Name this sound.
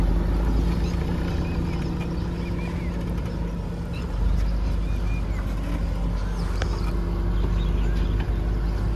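SUV engine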